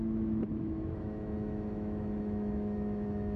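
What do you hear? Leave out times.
Kawasaki Z900's inline-four engine breathing through an Akrapovic carbon full-system exhaust, running at a steady cruise with its pitch easing slowly down.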